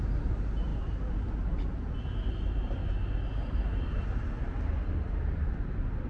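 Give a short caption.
Steady city street traffic noise: a continuous rumble of road vehicles running, with faint voices in the background.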